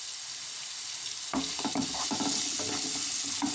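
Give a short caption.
Chicken, carrots and onion sizzling in a frying pan with a steady hiss.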